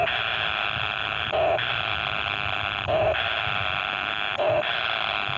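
Kingfisher nestlings giving harsh, hissing rasps, repeated about every second and a half, each broken by a short lower note. The sound is the nestlings' begging calls in the nest burrow.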